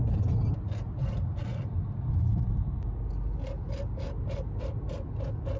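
Steady low road rumble inside a moving Volvo car's cabin, with the turn-signal indicator ticking about three times a second, clearest from a little past halfway.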